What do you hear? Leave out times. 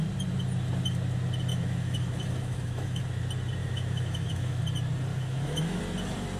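Polaris Ranger XP 1000's twin-cylinder engine heard from inside the cab while driving.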